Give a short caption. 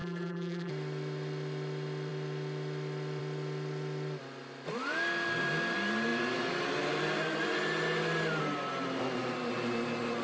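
Backhoe loader's diesel engine running while driving, its pitch dipping and climbing back several times as the throttle is eased off and opened again.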